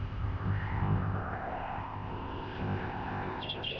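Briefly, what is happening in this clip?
Wind buffeting the microphone of a bicycle coasting fast downhill, a loud steady rush mixed with passing road traffic.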